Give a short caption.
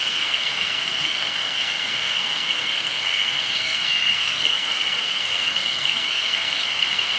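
Chorus of insects trilling steadily and shrilly, a constant high ringing with a fast pulsing shimmer above it.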